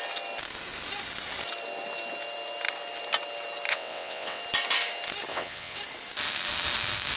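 A few light clicks and knocks of handling, then electric arc welding on the steel smoker cabinet: a sudden loud burst of sizzling crackle about six seconds in, lasting about a second.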